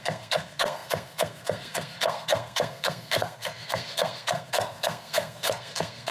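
Chef's knife mincing lemongrass on a wooden cutting board: a steady, even run of quick chopping strokes, about four a second.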